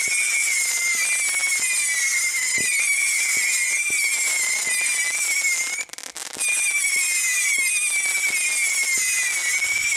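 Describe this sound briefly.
Neighbour from Hell 1492-shot barrage firework firing a dense, continuous stream of screeching missiles, their many overlapping whistles wavering in pitch.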